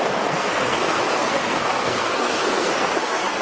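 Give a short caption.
Shallow sea water washing and lapping at the shoreline.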